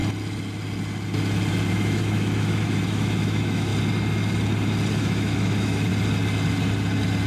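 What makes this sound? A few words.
motor grader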